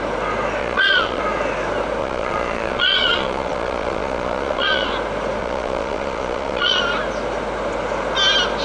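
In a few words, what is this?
animal call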